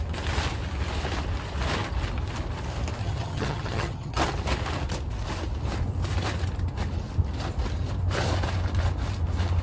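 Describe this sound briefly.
Brown packing paper rustling and crinkling as it is handled, spread and tucked around a garden bed, with a low steady rumble underneath.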